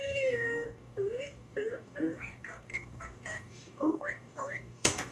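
Domestic cat meowing: one long meow that rises and then holds, followed by a string of short, higher cries. A sharp click comes near the end.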